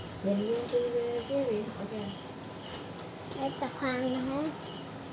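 Crickets chirping steadily in the background, with a soft voice murmuring faintly twice.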